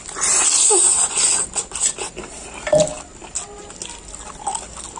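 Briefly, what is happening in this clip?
Close-miked eating: a person chewing and crunching on spicy pork curry with rice, with irregular sharp clicks and a few longer, noisier swells.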